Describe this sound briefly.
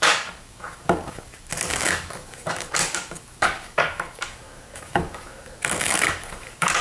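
A tarot deck being shuffled by hand.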